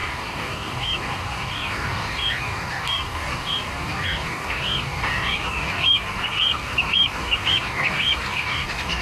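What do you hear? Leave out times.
Many birds calling at once in a dense, overlapping chorus of short calls.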